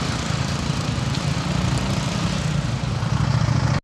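Motor engines running steadily, with a low rumble and a noisy haze above it, cutting off abruptly near the end.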